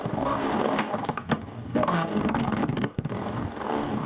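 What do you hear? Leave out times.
Two Beyblade spinning tops, Omega Dragonis 85XF and Driger V2, whirring and scraping loudly against each other and the plastic stadium floor after launch.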